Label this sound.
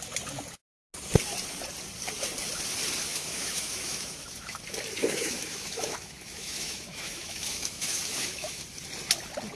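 water splashing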